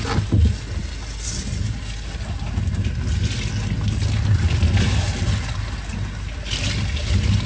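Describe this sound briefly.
Kitchen faucet running into a stainless steel sink as whole red snapper are rinsed and handled under the stream, with water splashing off the fish and foam tray.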